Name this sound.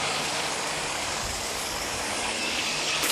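aircraft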